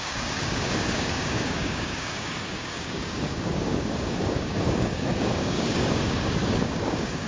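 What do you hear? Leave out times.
Surf breaking and washing up a sandy beach, with wind buffeting the microphone as a low rumble that swells and eases.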